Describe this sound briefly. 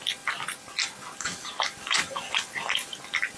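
A cat biting and chewing chunks of raw meat close to the microphone: a run of wet clicks and smacks.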